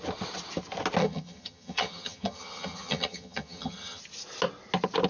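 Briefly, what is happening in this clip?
Plastic engine cover being set back in place and its fasteners turned with a flathead screwdriver: scattered plastic clicks and knocks with rustling between.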